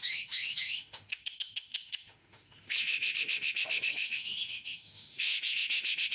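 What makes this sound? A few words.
songbird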